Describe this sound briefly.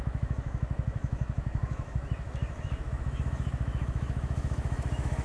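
TVS Ronin 225's single-cylinder engine running steadily as the motorcycle is ridden along, a continuous low engine note.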